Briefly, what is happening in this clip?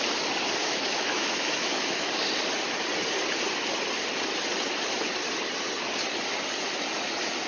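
Rain-swollen creek rushing over bedrock in a steady, unbroken roar of running water, the stream running high after rain.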